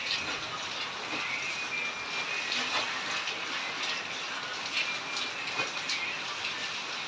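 Steady hiss of rain and splashing water, with water pouring and sloshing back into plastic basins as laundry is hand-washed and wrung out.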